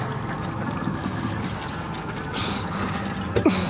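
Boat's outboard motor running steadily as a fish is lifted in a landing net, with a brief splashy hiss a little past halfway. A short, sharp pitched sound that glides in pitch comes about three and a half seconds in and is the loudest thing.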